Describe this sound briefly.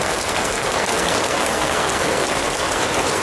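Steady gentle rain: an even hiss with many small ticks.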